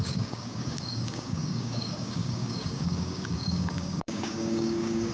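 Crickets and other night insects chirping steadily in repeating high trills, over a low rustle. A single sharp click comes about four seconds in.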